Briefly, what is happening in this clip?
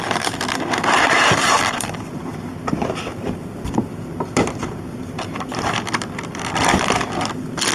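Rigid clear plastic blister packaging being pried open and handled: irregular crackles, clicks and scrapes.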